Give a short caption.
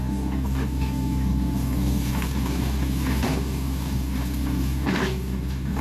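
Tracked excavator's diesel engine running steadily as it digs.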